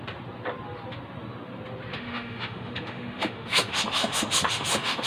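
Latex balloons rubbing with faint squeaks as they are handled. Then, from about three and a half seconds in, a hand balloon pump pushes air in quick strokes, several a second, to inflate a small balloon.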